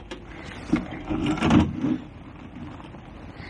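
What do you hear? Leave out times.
Small clicks, knocks and rustling from hands handling gear close to the microphone.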